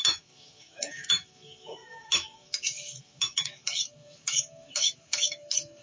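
Two metal spoons clinking and scraping against each other and the rim of a ceramic bowl as chocolate batter is wiped off one spoon with the other; scattered light clinks, with a denser run of clatter about six seconds in.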